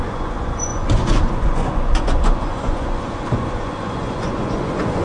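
Tram at a stop: a few sharp clicks and knocks over a low rumble, then the rumble slowly builds near the end as the tram starts to move off.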